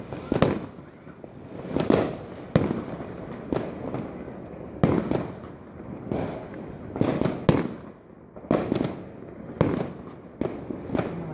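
Fireworks going off one after another: sharp bangs, more than one a second at uneven intervals, each with an echoing tail.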